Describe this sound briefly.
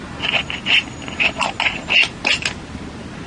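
Metal screw cap twisted onto a glass ink bottle: a quick run of scraping clicks from the threads.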